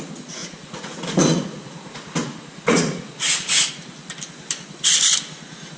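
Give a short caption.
Scattered clicks and knocks from handling parts in a truck's engine bay.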